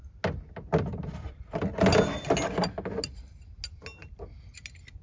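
Metal hand tools clinking and rattling as they are handled and set down: scattered clicks, a dense clattering rattle about one and a half to two and a half seconds in, then a few lighter clicks and a short metallic ring.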